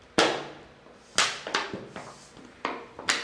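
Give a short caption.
A series of sharp knocks, about five at irregular spacing, each dying away quickly, the first one the loudest.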